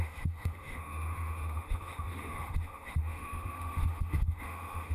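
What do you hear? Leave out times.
Small youth dirt bike engine revving up and down as it is ridden over a bumpy trail. Heard from a helmet-mounted camera, with wind buffeting and frequent sharp knocks from the bumps.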